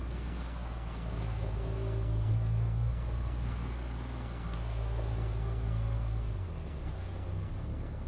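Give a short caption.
A boat engine running at trolling speed, a steady low drone, with water rushing past the hull.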